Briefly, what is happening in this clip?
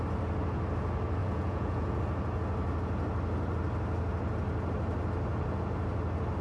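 Heavy truck cruising at highway speed, heard from inside the cab: a steady engine drone with tyre and road noise.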